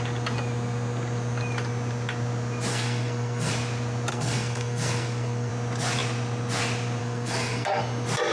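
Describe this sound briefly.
Ratchet wrench on an extension clicking through a series of strokes as it backs the nuts off a clutch slave cylinder's mounting studs.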